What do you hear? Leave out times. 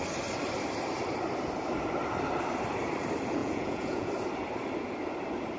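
A Bombardier Traxx electric locomotive and a long freight train of car-transporter wagons running past close by.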